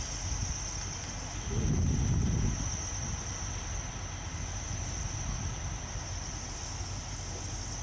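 Steady low engine rumble of a motor vehicle under a constant high hiss, with a louder low rumble swelling about one and a half seconds in and fading by three.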